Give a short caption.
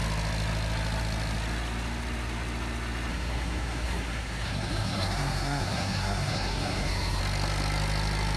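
Massey Ferguson 185 tractor's four-cylinder diesel engine running steadily while working through flooded paddy mud.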